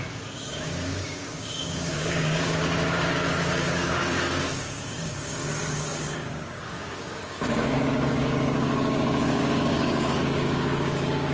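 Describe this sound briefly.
Cummins ISX inline-six diesel of an International ProStar truck running under load.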